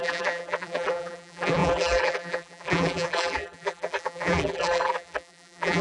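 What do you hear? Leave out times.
Petrol chainsaw being pull-started on full choke.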